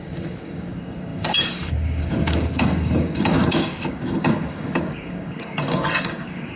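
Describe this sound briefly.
Metal clinks and knocks as bolts are fitted through a steel bracket to mount a hydraulic loader valve.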